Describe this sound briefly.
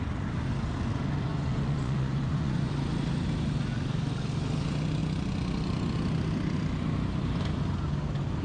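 Motorcycle engines running in street traffic: a steady low engine drone, with faint voices in the mix.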